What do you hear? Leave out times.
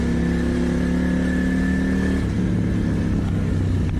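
Supermoto-style motorcycle engine running hard at high revs.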